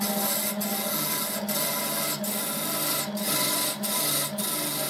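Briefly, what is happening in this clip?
Wood lathe running with a steady hum while a hand-held turning tool cuts into a spinning wooden blank, shaving it with a rough scraping sound.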